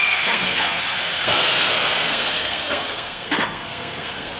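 Indoor ice hockey rink during play: steady noise of skates and play on the ice echoing in the hall, with a sharp knock about three and a half seconds in.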